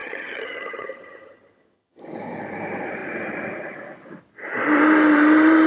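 A person breathing deeply and audibly during yoga, three long breaths about two seconds each. The last breath is a voiced sighing exhale.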